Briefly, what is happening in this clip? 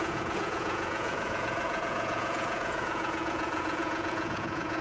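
Engine of a Dando 4000 cable percussion drilling rig running steadily.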